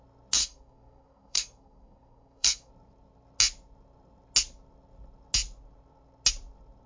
Sound effects > Objects / House appliances
TOYMisc-Blue Snowball Microphone, CU Buzzing Noisemaker Magnets, Clack, Click Nicholas Judy TDC
Buzzing noisemaker magnets clacking or clicking together.
buzzing-noisemaker-magnets, Blue-brand, together, click, clack, Blue-Snowball